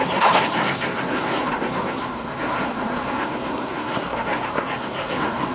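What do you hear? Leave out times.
Australian Shepherd panting, with quick, breathy, uneven breaths.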